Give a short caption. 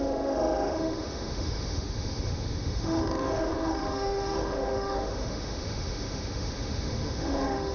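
Locomotive air horn, a chord of several notes, blowing the grade-crossing signal of two long, one short and one long blast.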